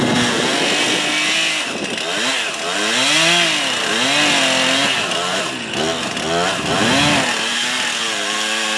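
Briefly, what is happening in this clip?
STIHL chainsaw cutting into a tree trunk. The engine holds a steady high pitch in stretches, and its pitch dips and rises again and again as the chain bites into the wood and frees up.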